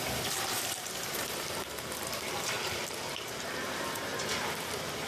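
Spice-coated potato sticks deep-frying in hot oil: a steady sizzle with many fine crackles as the oil bubbles around them, briefly louder about half a second in.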